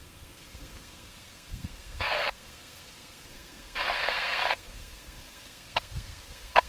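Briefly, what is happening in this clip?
Bursts of radio static cutting in and out.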